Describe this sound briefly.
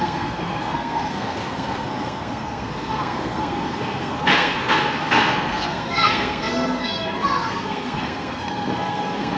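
Town-centre pedestrian street ambience.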